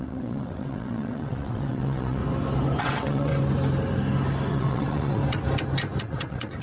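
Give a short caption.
Hammer striking metal at a pickup's rear leaf spring and axle mount.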